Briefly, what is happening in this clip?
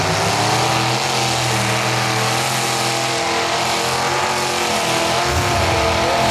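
Lifted GMC Sonoma mud-bog truck's engine revving hard under load, its pitch rising and falling again and again as the big tires churn and sling mud.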